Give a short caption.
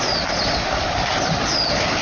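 Riverside ambience.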